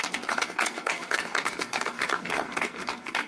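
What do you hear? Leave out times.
A few people clapping close by.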